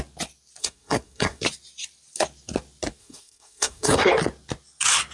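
Tarot cards being shuffled by hand: a run of quick, separate card snaps and taps, a longer rustle about three and a half seconds in, then the handling stops.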